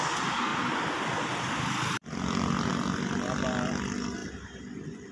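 Highway traffic passing close by: a minivan drives past with tyre and engine noise. After a sudden cut about two seconds in, a steadier engine hum continues and grows quieter.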